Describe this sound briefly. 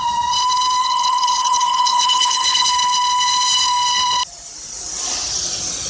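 Darjeeling Himalayan Railway steam locomotive's whistle: a short blast.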